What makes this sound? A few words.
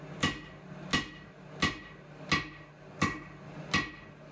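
hammer on anvil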